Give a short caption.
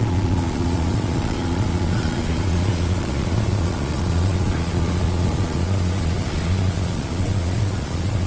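Hurco VMX 64 CNC vertical machining centre running under power, with a steady low machine hum that pulses evenly.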